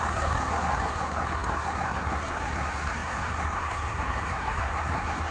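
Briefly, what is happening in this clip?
1995 Dodge Ram 3500's Cummins 5.9 12-valve inline-six turbodiesel idling steadily.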